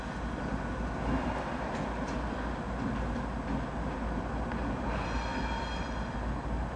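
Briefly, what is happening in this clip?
Norfolk Southern diesel locomotives moving slowly through a rail yard with a steady engine and wheel rumble.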